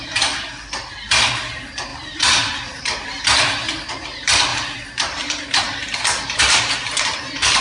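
Hand-operated hydraulic pump on a drum reel trailer being worked in steady strokes, a sharp clack about once a second, as it pressurises the hydraulic pistons that lift the drum.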